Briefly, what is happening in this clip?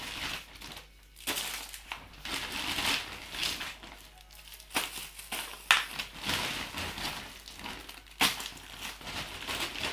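Plastic grocery packets crinkling and rustling as they are handled and set down, with a few sharp knocks of packets and small cardboard boxes among them.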